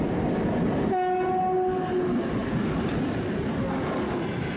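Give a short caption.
Coal freight train rolling past at speed: a steady rumble of wagons with the clickety-clack of wheels over rail joints.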